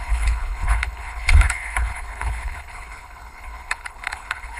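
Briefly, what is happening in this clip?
Bicycle riding fast down a rough grassy hillside track, heard from a helmet-mounted camera: wind buffets the microphone and the tyres hiss over grass and dirt.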